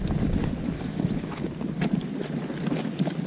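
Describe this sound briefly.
Wind buffeting an outdoor microphone.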